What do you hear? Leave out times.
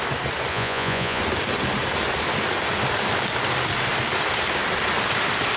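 HO-scale model trains rolling on Roco Geoline track, a steady rattling hiss of wheels and motors.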